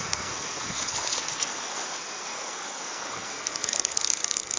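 River water rushing steadily, with a fly reel's ratchet clicking in a few short ticks about a second in, then rapidly over the last two seconds as line moves with a small salmon hooked.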